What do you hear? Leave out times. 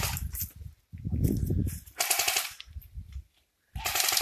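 Airsoft rifles firing on full auto in several short bursts of rapid clicks, with brief pauses between them.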